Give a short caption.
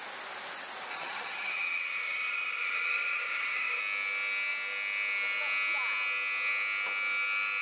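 Airport apron noise: a steady high-pitched whine of aircraft turbines over a hiss.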